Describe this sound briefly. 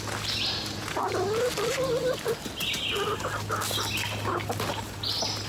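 Chickens clucking as they crowd in for thrown bread.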